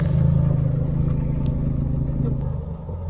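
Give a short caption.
Car engine running at a crawl as a tyre rolls over and crushes objects on asphalt, including a floral foam block and toothpaste tubes with balloons attached. Several sharp cracks and pops break through the steady engine hum.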